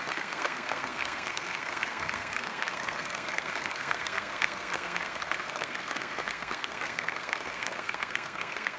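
Theatre audience applauding steadily during a curtain call: many hands clapping at once, a dense, even patter of claps.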